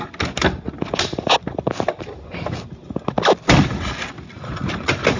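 Toy blaster packaging being pulled and torn open by hand: a rapid string of sharp snaps, crackles and knocks, the loudest about three and a half seconds in.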